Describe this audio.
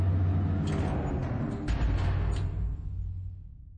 0 Lift FULL
A scary, mecanical, big elevator I created with multiples plugins and layers of my lift recordings.
A combination of START + ON + STOP.
cranck, lift, metal, mecanic, elevator, creak, rattle, door, old